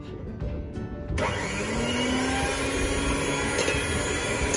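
Electric hand mixer switched on about one and a half seconds in, its pitch rising briefly as the motor spins up, then running steadily as the beaters whisk eggs.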